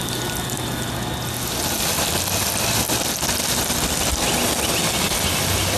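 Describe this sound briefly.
Coated bass fillets frying in hot oil in a cast iron skillet.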